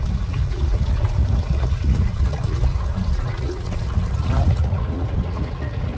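Water pouring from a pipe into a full fish tank, splashing and bubbling steadily.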